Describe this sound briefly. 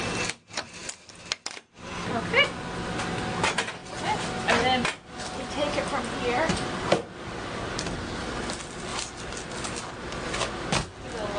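Motorised core splitter running steadily with a low hum as its carriage travels along the core, razor blades slitting the thick plastic core liner and a piano-wire "cheese wire" cutting the sediment core in half.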